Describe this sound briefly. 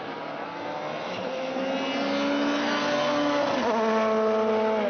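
Rally car engine under hard acceleration.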